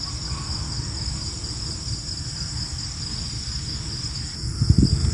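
Crickets chirping in a steady, high-pitched trill, with a low rumble underneath and a couple of brief low bumps near the end.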